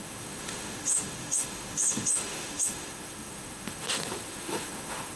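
Five short, high-pitched chirps in quick succession, then a sharp knock about four seconds in.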